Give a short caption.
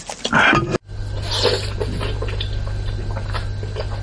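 Close-miked eating sounds: long loud slurps of sour and spicy noodles and their broth, with wet smacks and clicks between them.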